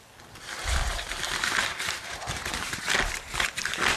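Brown packing paper rustling and crinkling as it is handled and lifted out of a cardboard box, with sharp crackles.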